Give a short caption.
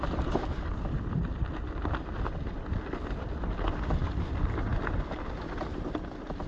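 Bicycle riding over a rutted dirt track.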